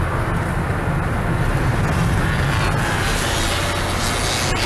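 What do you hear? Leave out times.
Ford Fiesta ST engine and road noise heard from inside the cabin on a race track: a steady low drone as the car eases through a slow corner.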